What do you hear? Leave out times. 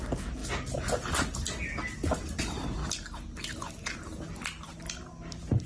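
Close-up eating sounds of rice and curry eaten by hand: wet chewing, lip smacks and sucking, as a stream of short clicks.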